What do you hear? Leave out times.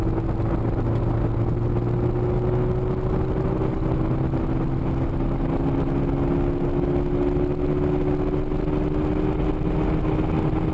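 Peugeot RCZ R's 1.6-litre turbocharged four-cylinder engine heard from inside the cabin, pulling hard at full throttle in one gear. Its pitch climbs slowly and evenly as the car accelerates from about 115 to 225 km/h, with no gear change.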